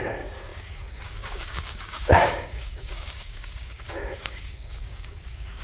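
Insects trilling steadily in a high, even drone, with a short scrape of soil and dry leaves about two seconds in as the ginseng root is dug out by a gloved hand, and a faint tick later on.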